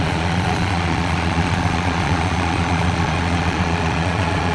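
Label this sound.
electric motor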